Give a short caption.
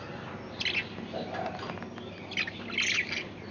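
Caged budgerigars chirping: a few short, scattered high chirps with quieter twittering between them.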